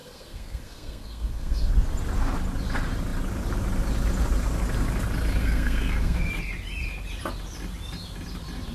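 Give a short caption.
Outdoor street ambience.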